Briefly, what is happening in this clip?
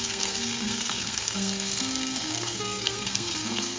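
Chopped onions sizzling in hot oil in a pressure cooker.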